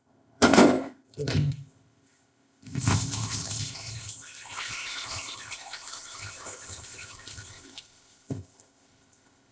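Two short splashes of water poured over vegetables in a metal bowl, then water running and splashing into a stainless-steel sink for about five seconds, slowly fading as the bowl is drained. A short knock near the end.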